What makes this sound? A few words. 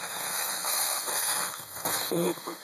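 sled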